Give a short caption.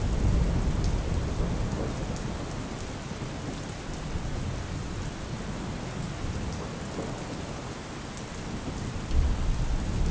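Thunderstorm: rain falling steadily.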